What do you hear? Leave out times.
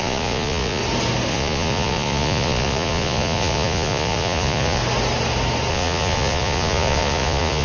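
IMAI F586C automatic PVC edge banding machine running.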